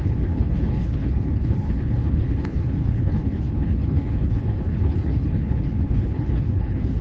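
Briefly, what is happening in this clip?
Jet airliner cabin noise during the descent to landing: a steady rumble of engines and airflow over the lowered flaps, with a thin steady hum riding on top.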